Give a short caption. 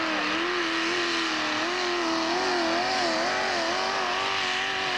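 Mud racing vehicle's engine held at high revs the whole way down the mud track, its pitch wavering and dipping briefly a few times before settling back to a steady high note.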